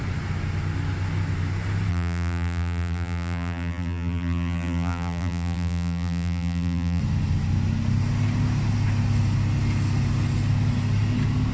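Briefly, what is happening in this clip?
Diesel engine of a Kobelco SK200 Super crawler excavator running steadily under working load, its pitch shifting slightly as the hydraulics dig and swing.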